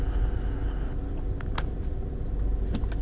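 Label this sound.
police radio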